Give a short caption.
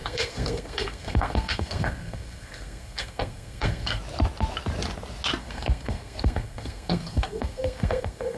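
Wooden rolling pin rolling dough out thin on a steel board: irregular light clicks and knocks as the pin and hands move across the metal.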